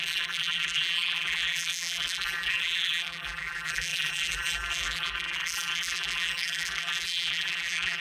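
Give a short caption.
Budgerigars chattering and chirping without a break, a dense warbling mix of short calls and squawks, with a couple of brief soft low thumps.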